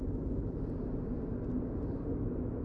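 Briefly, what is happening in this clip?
Toyota car on the move, heard from inside the cabin.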